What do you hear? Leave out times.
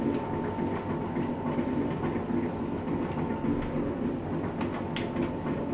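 Electric dough mixer running steadily, its paddle churning minced chicken and seasonings into dimsum filling, with a rattling mechanical drone. A few sharp clicks stand out over it.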